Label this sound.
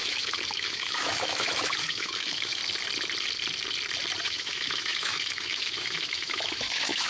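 frying oil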